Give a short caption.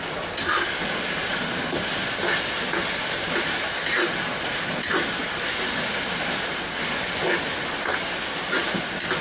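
Frying in a wok over a wood fire.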